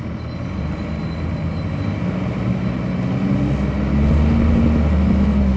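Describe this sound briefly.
Cummins ISC straight-six diesel of a 1999 Nova Bus RTS, heard on board the bus. It runs steadily at low revs.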